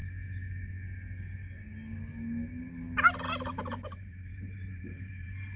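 Domestic turkey tom gobbling once, a rapid rattling call about a second long, a little past the middle, over a steady high-pitched drone.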